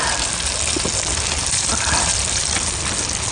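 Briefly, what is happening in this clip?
Flour-breaded smelts frying in hot canola oil in a skillet: a steady sizzle with fine crackling.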